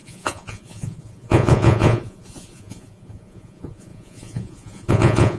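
Spatula tapped against the rim of a stainless steel mixing bowl to knock off banana bread batter: a quick run of about five taps about one and a half seconds in, and another of about four near the end.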